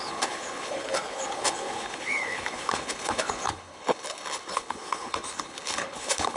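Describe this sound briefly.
Outdoor ambience: a steady hiss with a few faint, short bird chirps.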